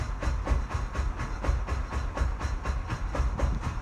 Sound effects > Other mechanisms, engines, machines
Động Cơ 7
Engine for big wood saw. Record use iPhone 7 Plus 2025.05.28 15:30
engine, gasoline, motor, piston